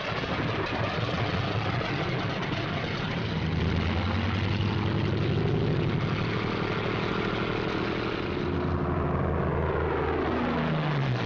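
Propeller fighter aircraft engines droning steadily, growing louder about three and a half seconds in. Near the end, an engine note falls in pitch.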